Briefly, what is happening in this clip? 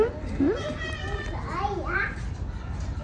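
Baby macaque monkey giving several short, high-pitched rising squeals, begging calls for the food held out to it.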